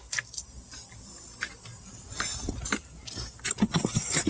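Scattered light clicks, taps and rattles of hands working screws and plastic trim into a car's blower motor housing under the dashboard. They are sparse at first and get busier and louder near the end.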